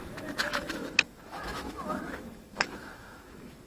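Footsteps on loose gravel and handling knocks from a hand-held camera, with two sharp clicks, one about a second in and one near three seconds.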